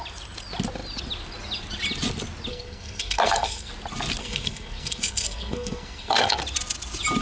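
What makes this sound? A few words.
running water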